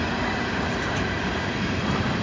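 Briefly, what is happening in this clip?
Railroad cars rolling past on the track, with wheels clicking over the rail joints.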